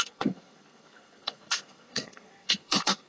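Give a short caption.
Typing on a computer keyboard: a quick, irregular run of keystroke clicks as a short phrase is typed in.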